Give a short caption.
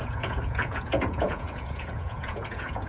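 Aluminum jon boat moving across a lake: water rushing and slapping against the metal hull over a steady low rumble that swells and eases.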